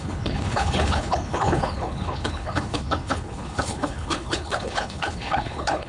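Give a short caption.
Chicken clucking.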